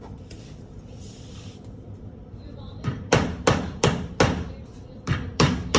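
Hammer tapping on the wooden jamb of a pre-hung door frame to knock the frame over in its opening while setting it plumb. Sharp strikes at about three a second start about halfway in, in two quick runs with a short pause between.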